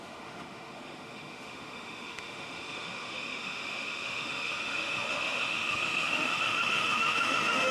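Electric multiple-unit passenger train approaching along the platform, its motors giving a high, slightly warbling whine of several tones over rumbling wheel noise, growing steadily louder as it draws alongside.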